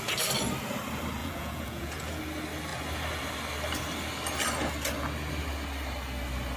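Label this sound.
diesel engine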